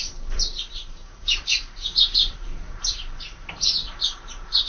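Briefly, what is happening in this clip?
A flock of sparrows chirping busily. Many short chirps overlap almost without pause.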